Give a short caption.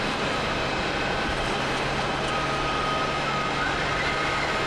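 Jet airliner engines across the airfield: a steady rushing noise with faint whining tones.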